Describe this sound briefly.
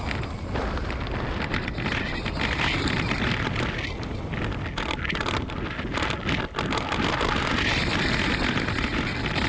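Wind buffeting the microphone of a camera riding on a moving bicycle, a steady rumbling noise mixed with city street traffic.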